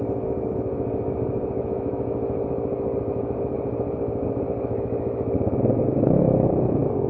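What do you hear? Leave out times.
Trail motorcycle engines ticking over steadily.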